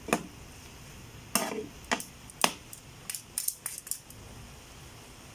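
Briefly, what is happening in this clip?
Metal tongs and a wooden spatula clacking and scraping against a stone-coated nonstick frying pan as stir-fried noodles are tossed. Scattered separate knocks.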